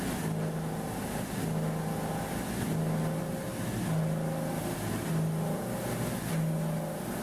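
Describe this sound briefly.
Plastics recycling line running.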